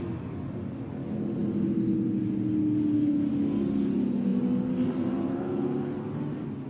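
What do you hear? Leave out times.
Several race-prepared muscle cars running through a corner, their engines overlapping with notes rising and falling as they accelerate and pass.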